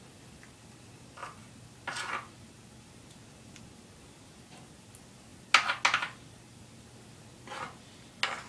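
Scattered knocks and clatters of a metal baking pan being handled and shifted on a tiled counter while sauce is spread over the dough by hand. The loudest double clatter comes about five and a half seconds in, and a run of smaller knocks follows near the end.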